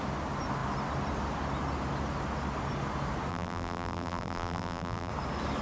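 Steady outdoor background noise with a low hum, and a faint run of high chirps about four seconds in.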